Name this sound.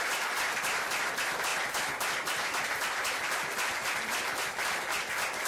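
applause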